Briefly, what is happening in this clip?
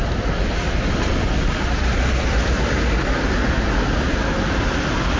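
Wind buffeting the microphone over a steady outdoor rumble.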